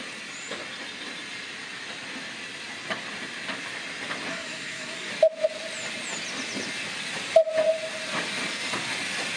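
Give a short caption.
Steam locomotive hissing steam.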